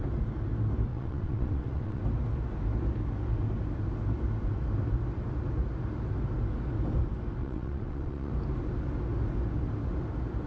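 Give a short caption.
Steady low rumble of road and tyre noise inside a car's cabin while driving on a highway.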